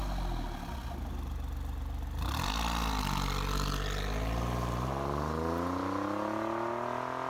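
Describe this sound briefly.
Alfa Romeo Giulia Quadrifoglio's Ferrari-derived 2.9-litre twin-turbo V6, through its stock exhaust, free-revved while standing still: about a dozen sharp blips, often in quick pairs or threes, each falling slowly back to idle.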